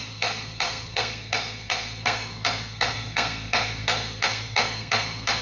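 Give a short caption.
Hammer driving an oil-impregnated bronze pilot bushing into the back of the crankshaft.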